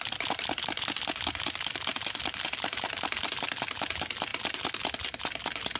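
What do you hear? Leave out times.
Candy wrappers crinkled by hand.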